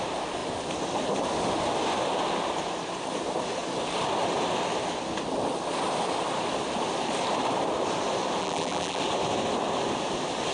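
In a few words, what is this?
sea waves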